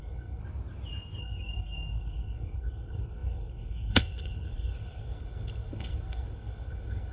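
A single sharp click of an iron striking a golf ball on a short chip shot, about four seconds in, over quiet outdoor ambience.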